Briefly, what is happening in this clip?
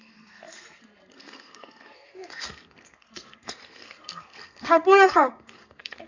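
A toddler chewing a fried snack, heard as faint mouth clicks and crunches.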